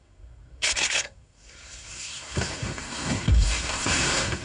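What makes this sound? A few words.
camera shutter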